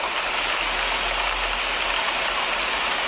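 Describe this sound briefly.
Steady rain falling on a car windshield, with now and then a sharper tap of a single drop.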